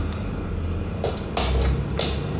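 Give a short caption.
Sony TC-K611S cassette deck ejecting: a cluster of clicks as the eject button is pressed and the cassette door mechanism springs open.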